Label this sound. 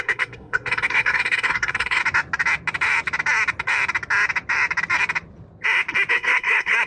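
duck call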